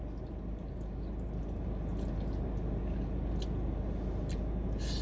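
A fork working spaghetti in a plastic takeout container, with a few light clicks and a brief scrape about five seconds in. A steady low hum from the car cabin runs underneath.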